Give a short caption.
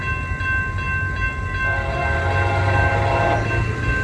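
Railroad grade-crossing bell ringing steadily while the crossing is activated.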